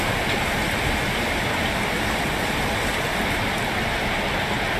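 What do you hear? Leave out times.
Steady wind rushing and buffeting the microphone, an even noise with the most weight low down and no separate events.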